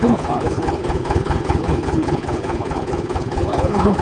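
Well-drilling rig's engine running steadily at idle, with a fast, even low beat.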